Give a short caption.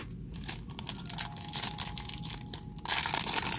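Foil-lined Topps baseball card pack being torn open by hand, its wrapper crinkling.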